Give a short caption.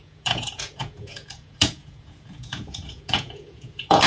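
Handling noise of a small plastic nail dryer being taken apart by hand: scattered light clicks and rubbing of plastic parts and wires.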